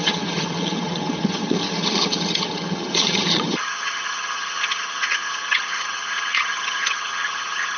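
Small handling noises from a brass ball valve: the rustle of its cardboard packaging being pulled off, then light metal clicks and clinks as the lever handle is fitted onto the valve stem. One sharp click, about six and a half seconds in, is the loudest.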